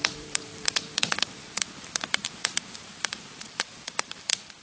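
Wood fire crackling: burning logs giving off sharp, irregular snaps and pops, several a second, some much louder than others.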